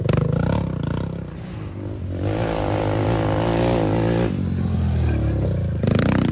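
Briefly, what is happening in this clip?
Racing sport quads pass close by one after another, their engines swelling and fading with each pass as they rev on the dirt trail.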